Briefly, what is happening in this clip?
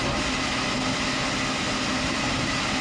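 Flashforge Adventurer 5M Pro core-XY 3D printer printing at high speed: a steady mechanical whir from the moving print head, with a low hum that drops out briefly now and then.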